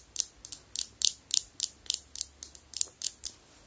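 Fingernails tapping on the small glowing bulbs of a string light: quick, irregular clicks, several a second, which stop about half a second before the end.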